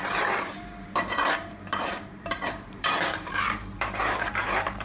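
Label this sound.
spoon stirring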